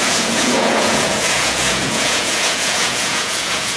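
Wad of cheesecloth rubbing and dabbing glaze across a painted wall in repeated strokes.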